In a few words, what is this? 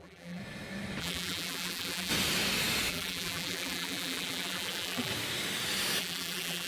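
steam locomotive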